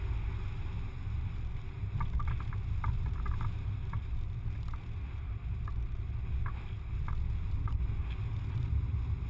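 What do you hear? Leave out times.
Car driving along a town road, picked up by a car-mounted action camera.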